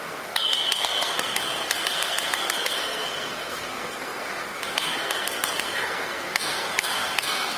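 Three sharp knocks on a metal pool ladder about six and a half seconds in, roughly half a second apart: a coach's time signal to a freediver underwater, marking two minutes into the breath-hold dive. Behind them runs a steady background with light ticking and a high steady tone that comes and goes.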